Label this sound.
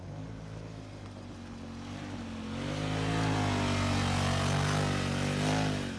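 UTV engine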